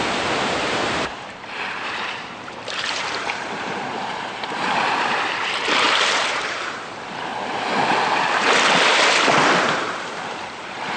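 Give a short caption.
Steady, even rushing of a swift stream swollen by rain.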